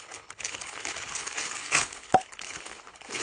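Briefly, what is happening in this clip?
Plastic mailer bag crinkling and rustling as it is handled and pulled open by hand.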